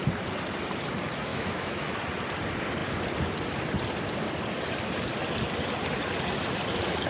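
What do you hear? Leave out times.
Water running in a stone-edged ornamental pond channel.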